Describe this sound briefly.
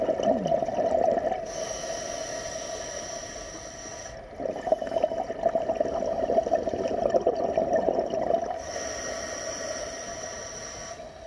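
A diver breathing underwater through a regulator, heard close up.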